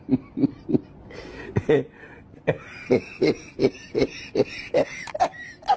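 A person laughing in short repeated bursts, about three a second, each dropping in pitch.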